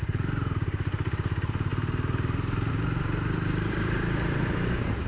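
Bajaj Dominar 400's single-cylinder engine running as the motorcycle rides off at low speed, a steady, even exhaust beat.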